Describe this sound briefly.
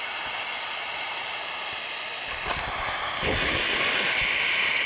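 Homemade potassium nitrate and sugar rocket motor burning with a steady, loud hiss.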